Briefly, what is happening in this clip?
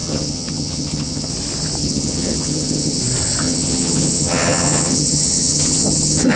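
Steady high-pitched insect chorus in summer woodland.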